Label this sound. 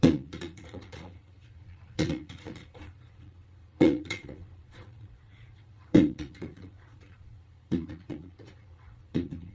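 water bottle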